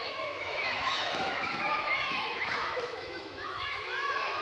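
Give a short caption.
Many children's voices overlapping, calling and chattering, echoing in a large sports hall, with a few short knocks among them.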